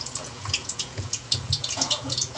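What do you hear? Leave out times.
Sweet potato slices deep-frying in hot oil in a wok.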